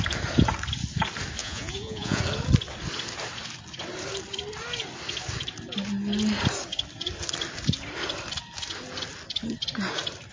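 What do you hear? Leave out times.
Outdoor walking sounds: irregular footsteps and phone-handling knocks over a noisy background, with faint distant voices.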